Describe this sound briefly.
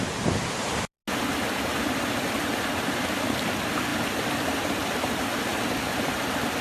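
Water spilling over a small rocky cascade in a forest stream: a steady, even rush of water.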